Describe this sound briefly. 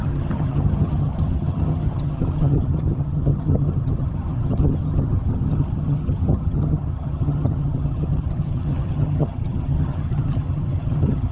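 Wind buffeting the microphone of a handlebar-mounted GoPro while a vintage road bicycle is ridden, a loud, steady low rumble with the bike's own riding noise beneath it.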